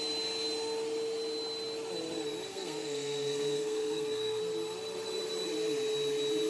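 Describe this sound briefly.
Bissell PowerForce Helix bagless upright vacuum switched on.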